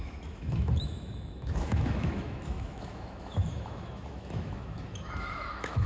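Badminton rally on a wooden indoor court: sharp racket strikes on the shuttlecock, thudding footfalls and short shoe squeaks, with a jump smash about five and a half seconds in.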